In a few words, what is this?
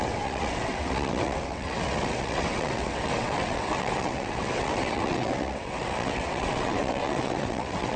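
train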